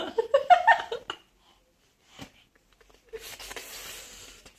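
Laughter for about the first second and a half, then after a short lull a stretch of breathy, voiceless laughter from a woman.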